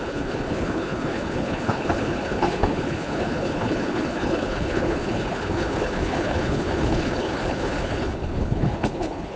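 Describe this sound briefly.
Express train running at speed, its wheels clattering over rail joints.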